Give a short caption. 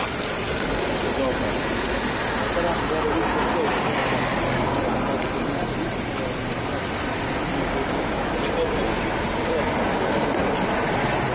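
Indistinct voices of people talking, over steady outdoor background noise.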